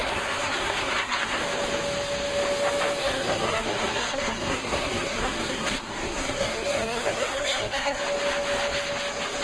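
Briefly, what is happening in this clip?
Dog grooming dryer blowing air into a thick coat: a steady rush of air with a steady motor whine running under it.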